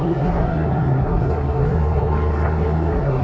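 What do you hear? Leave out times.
ASV RT120 compact track loader with a Fecon forestry mulcher running steadily, heard from the operator's seat: a loud, even engine and hydraulic drone with a whine that drifts slowly up and down in pitch over a low rumble that swells and drops.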